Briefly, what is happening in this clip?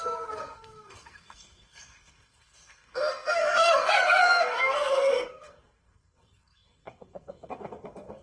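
Aseel gamefowl roosters crowing.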